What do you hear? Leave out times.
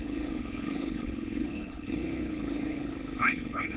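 KTM 990 Adventure V-twin engine pulling hard in low gear up a steep rocky climb, its pitch rising and falling with the throttle.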